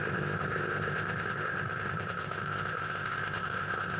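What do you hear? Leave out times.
Water-cooled, Rotax-based single-cylinder two-stroke Lambretta engine idling steadily.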